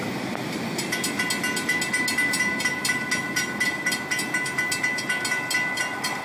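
Railroad grade-crossing bell ringing in rapid repeated strokes, starting about a second in, while the crossing gates lift after the train has cleared. Underneath is a steady rumble from the freight train moving away.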